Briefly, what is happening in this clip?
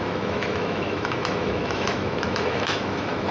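Irregular sharp plastic clicks and taps as a pair of replica Beats Studio over-ear headphones is handled, turned over and folded.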